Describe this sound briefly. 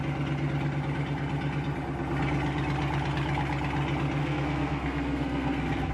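Dodge Charger Scat Pack's 392 Hemi V8 idling steadily through its stock exhaust, just after a warm start, with an even, low exhaust pulse.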